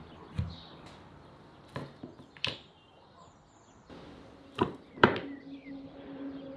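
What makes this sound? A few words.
knife chopping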